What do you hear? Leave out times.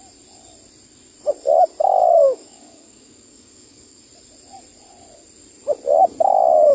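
Spotted dove (tekukur) cooing.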